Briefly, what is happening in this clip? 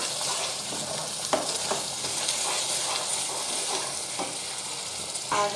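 Thick beetroot halwa sizzling in a pan as a spatula stirs and scrapes it.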